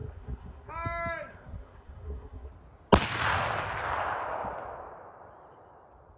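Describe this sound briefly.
Scattered patters and splashes as debris and water fall back after a Tannerite blast. Later comes one sharp rifle shot.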